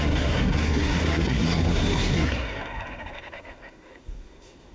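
A small FPV quadcopter's electric motors and propellers whirring on the ground. About two and a half seconds in they spin down, the whine falling away and fading out. A short knock near the end as the drone is handled.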